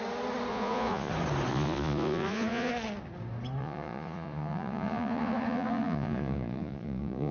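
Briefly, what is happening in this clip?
World Rally Cars' 1.6-litre turbocharged four-cylinder engines at full attack on gravel, several cars in turn.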